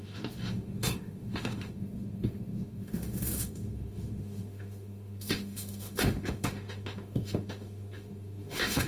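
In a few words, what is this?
knife chopping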